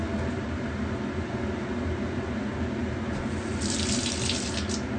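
Kitchen tap running briefly, for about a second and a half starting about three and a half seconds in, over a steady low hum.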